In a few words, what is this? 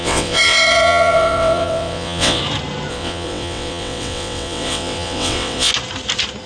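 bell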